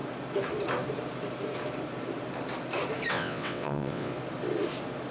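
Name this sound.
floor jack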